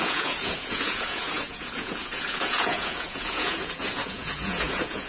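Plastic bubble wrap crinkling and rustling as it is pulled off a rifle, in irregular crackling swipes, the loudest about three seconds in.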